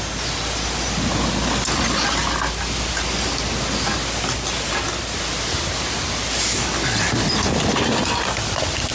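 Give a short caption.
A canoe being shifted by hand over rocks: scattered knocks and clicks.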